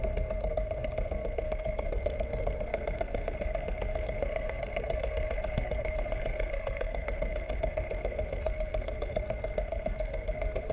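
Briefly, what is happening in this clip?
Steady drone of a running motor engine heard underwater.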